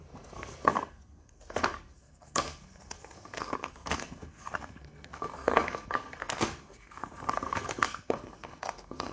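Cardboard hex tiles being punched out of die-cut board-game sheets: a run of irregular crisp snaps and crinkling as the pieces pop cleanly free of the frame, with the sheets rustling against each other.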